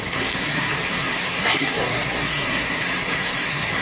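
Grocery store ambience: a steady low hum with a faint high steady tone, and faint voices of other shoppers in the background. A single light click about half a second in.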